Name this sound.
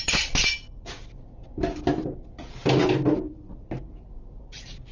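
clinking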